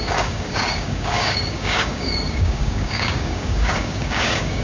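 Mother cat licking her kitten's head, her tongue rasping through the fur in short, faint strokes about twice a second.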